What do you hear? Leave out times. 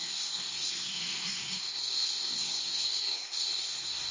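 Handheld electric power tool running steadily against a concrete hollow-block wall, cutting or drilling for the electrical wiring; its low note wavers as it bites into the block.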